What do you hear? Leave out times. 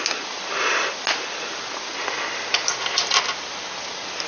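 Small plastic parts of an action figure clicking and rubbing as a foot piece is pushed onto its ankle peg.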